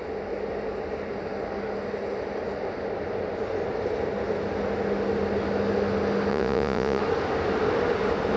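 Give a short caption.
Train approaching, its running noise growing steadily louder, with a steady hum underneath.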